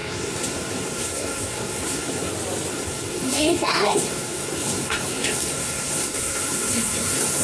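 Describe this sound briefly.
Knife cutting through fresh leafy greens on a granite slab: scattered crisp cuts over a steady hiss that slowly grows louder.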